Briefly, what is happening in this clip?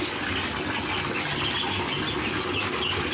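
A group of week-old ducklings peeping constantly and splashing as they swim in shallow bathwater, over the steady sound of a tap running into the tub.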